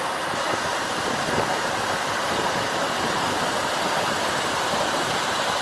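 Steady rushing noise of a moving motorcycle: wind on the microphone mixed with engine and road noise, without a clear engine note.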